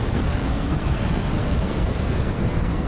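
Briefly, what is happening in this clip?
Ocean surf breaking and washing up a sandy beach, a steady rush of water, with wind rumbling on the microphone.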